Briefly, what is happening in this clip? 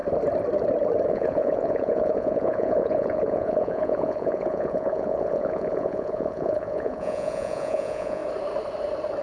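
Underwater recording from a scuba diver's camera.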